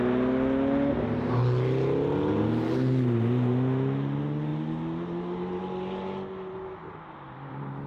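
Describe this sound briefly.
McLaren GT's twin-turbo V8 accelerating hard, its pitch climbing and dropping back at several quick upshifts, after a steadier engine note.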